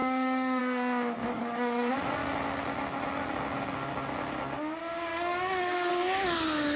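Drag racing car's engine held at high revs at a steady pitch on the starting line, then from about five seconds in rising and wavering as the car launches down the strip. The sound cuts off suddenly near the end.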